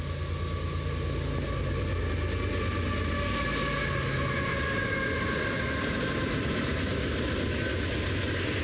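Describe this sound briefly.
A train passing close by on the tracks.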